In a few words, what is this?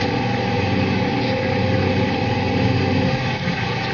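electric guitar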